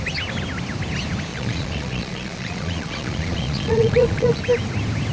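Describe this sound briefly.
Black swan cygnets peeping.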